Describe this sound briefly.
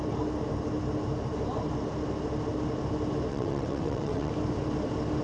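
Diesel engine of a Watarase Keikoku Railway 89-310 series railcar idling while the car stands at the platform: a steady engine hum with a constant pitch and a low rumble underneath.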